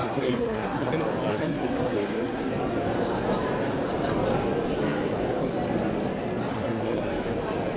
Musikwissenschaft, Karl-Schönherr-Straße, Innsbruck, Österreich - Blasmusikkapelle Mariahilf/St. Nikolaus im Canesianum Teil 3
Canesianum Blasmusikkapelle Mariahilf/St. Nikolaus, vogelweide, waltherpark, st. Nikolaus, mariahilf, innsbruck, stadtpotentiale 2017, bird lab, mapping waltherpark realities, kulturverein vogelweide